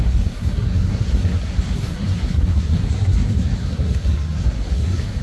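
Norfolk Southern manifest freight train's cars rolling past with a steady low rumble.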